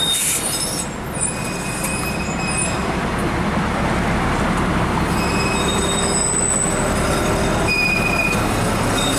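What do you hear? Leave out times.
Steel wheels of a TTC articulated streetcar (ALRV) squealing in thin, high-pitched tones as it rounds the tight curved track of a streetcar loop.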